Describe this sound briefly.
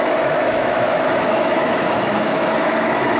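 Radio-controlled scale trucks driving by with a steady running sound and a held tone.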